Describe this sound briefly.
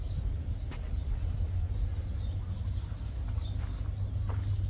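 Many small birds chirping in quick short calls, over a steady low rumble.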